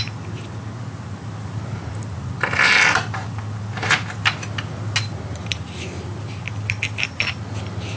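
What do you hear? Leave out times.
Light clicks and clinks of sliding-door handle hardware being handled and fitted: a composite handle, its oval mounting plates and a metal stud, with a few louder knocks spread through.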